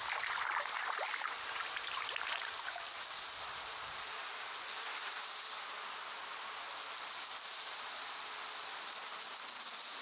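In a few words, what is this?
insect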